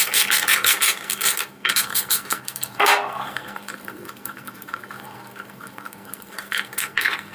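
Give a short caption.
Small socket ratchet clicking rapidly as the sprocket-cover bolts are spun out.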